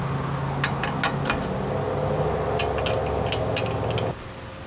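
Light metallic clicks and clinks of small crankset parts being handled and fitted on a bicycle crank, about a dozen scattered ticks. A steady low hum runs underneath and cuts off suddenly about four seconds in.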